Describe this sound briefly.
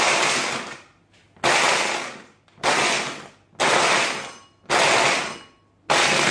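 A few clatters of ice cubes and plastic as a mini electric chopper's bowl is loaded and its motor head fitted.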